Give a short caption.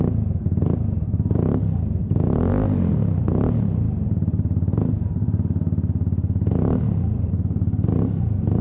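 Vespa scooter's single-cylinder four-stroke engine running through a Prospeed aftermarket exhaust with its dB killer removed, idling with repeated short throttle blips. The note is deep and smooth.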